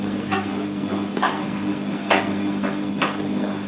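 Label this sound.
electrical hum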